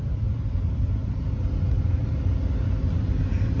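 Lamborghini Huracán's V10 engine running at low speed, a steady low rumble heard from inside the cabin.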